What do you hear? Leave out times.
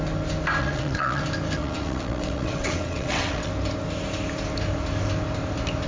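Silicone whisk and spatula stirring custard in a non-stick saucepan, giving irregular light ticks and taps against the pan.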